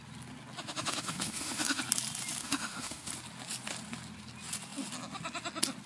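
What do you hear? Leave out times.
Nigerian Dwarf goat kids bleating a few times while they jump and scuffle on a hay bale, their hooves knocking and rustling the hay.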